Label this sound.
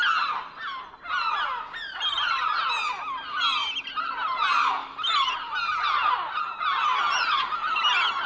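seagull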